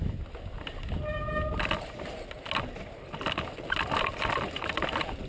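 Downhill mountain bike riding over rough trail, heard from a helmet camera: a low rumble at first, a brief high squeal about a second in, then a run of sharp clicks, knocks and rattles as the bike goes over rocky ground.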